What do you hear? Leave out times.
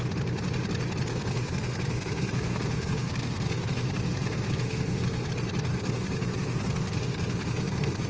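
Grumman F7F Tigercat's Pratt & Whitney R-2800 radial engines idling steadily, with a deep, even pulse and no change in speed.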